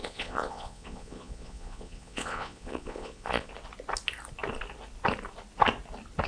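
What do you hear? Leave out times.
Someone eating croffles (croissant waffles): a continuous, irregular run of crisp crunching bites and chewing.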